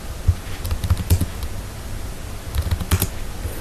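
Computer keyboard keystrokes: a few scattered key presses in two loose groups with pauses between them, as a line of code is edited and the compile and run commands are typed.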